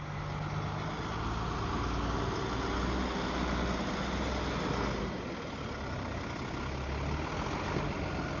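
Fendt Vario tractor's diesel engine running while it works its front loader, a steady low hum whose note shifts a few times, dipping slightly about halfway.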